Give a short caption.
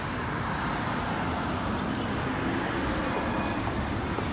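City street ambience: steady traffic noise from passing cars.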